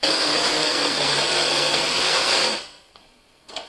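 Countertop blender running at high speed for about two and a half seconds, grinding dried gingerbread crumbs into a fine powder, then cutting off suddenly. A couple of light clicks follow near the end.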